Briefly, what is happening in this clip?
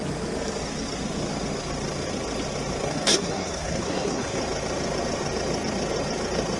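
Steady road ambience of distant traffic: a low rumble and hiss of car engines and tyres.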